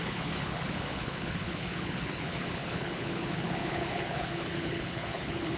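Steady outdoor background noise: a low rumble with a thin, constant high-pitched whine above it and a faint hum coming in about halfway through.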